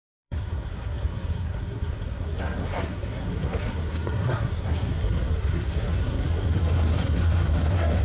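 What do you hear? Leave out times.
Outdoor ambience dominated by a steady low rumble, like a vehicle running close by, with scattered voices.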